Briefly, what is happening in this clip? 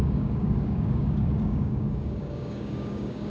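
Airliner engines heard from inside the cabin, spooling up for takeoff. A steady low drone dips briefly.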